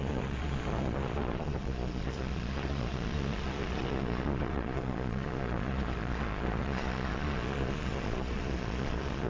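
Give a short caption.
Wind buffeting the microphone of a camera on a road bike ridden at race speed: a loud, steady rush of noise, strongest in the low end, with hissier stretches now and then.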